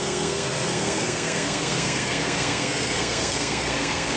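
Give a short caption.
Steady, loud road-traffic noise, with low engine tones that drift in pitch as vehicles pass.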